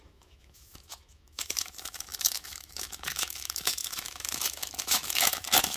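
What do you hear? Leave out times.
A foil Panini Prizm retail trading-card pack crinkling and tearing as it is ripped open by hand.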